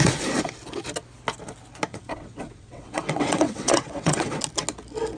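Rustling of cardboard packing and light clicks and taps of thin brass model catenary poles being handled in a shipping box, busiest at the start and again around three and a half seconds in.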